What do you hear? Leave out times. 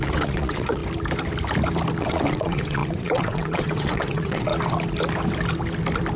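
Electric trolling motor on a fishing kayak running with a steady low hum, with water trickling and splashing against the hull in small irregular ticks.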